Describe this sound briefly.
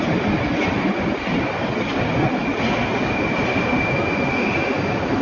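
Moscow Metro train running at the platform.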